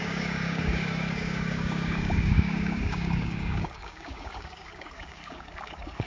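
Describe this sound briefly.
Irrigation water gushing from the open end of a plastic pipe and gurgling over a flooded field.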